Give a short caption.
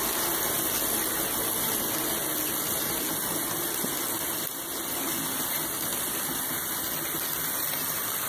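HO scale model train running on the layout's track.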